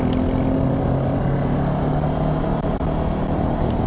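Kawasaki Ninja 650 parallel-twin engine running under way, its note holding fairly steady with small shifts in pitch, over wind noise on the microphone.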